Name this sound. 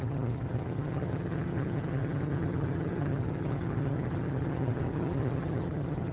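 model aircraft motor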